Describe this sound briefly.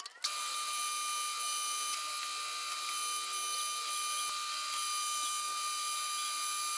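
Metal lathe running while its cutting tool turns a relief profile freehand on the back of a V-belt water pump pulley: a steady machine whine with a high cutting hiss.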